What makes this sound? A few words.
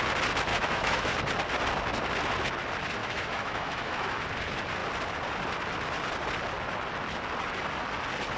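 car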